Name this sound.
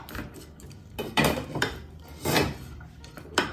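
spoon stirring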